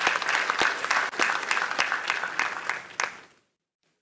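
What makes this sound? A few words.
applause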